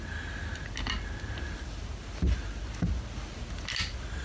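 Sparse, faint metal clicks and a couple of soft knocks from a torque wrench and socket being worked on the connecting-rod big-end nuts of a BSA A70L Lightning crankshaft: a double click about a second in, two dull knocks, then a sharper click near the end.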